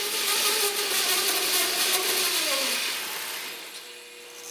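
Homemade bandsaw sawmill driven by an electric motor, running free with a loud whine, then winding down after about three seconds as the whine falls in pitch and the noise fades, leaving a faint steady hum.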